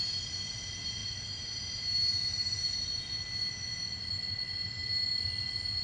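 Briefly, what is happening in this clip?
Double-stack intermodal container cars rolling past on a sharp curve.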